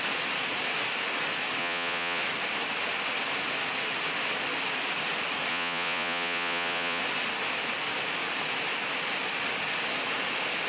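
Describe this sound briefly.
Steady rain falling on leaves and woodland ground, an even hiss that holds the same level throughout.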